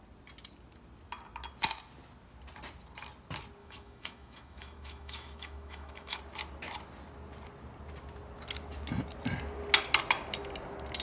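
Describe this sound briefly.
Ratchet wrench clicking and steel parts clinking as a hold-down bolt is tightened on a milling machine table.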